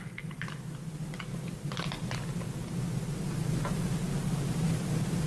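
Empty aluminium soda can crushed in one hand, giving scattered faint crinkles and clicks, with a small cluster about two seconds in, over a steady low hum.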